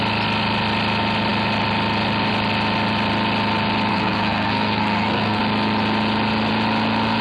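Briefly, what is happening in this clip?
BMW R1200RT's air/oil-cooled boxer twin engine running under way, with wind noise on the microphone.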